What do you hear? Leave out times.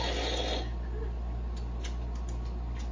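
A sip drawn from a beer can.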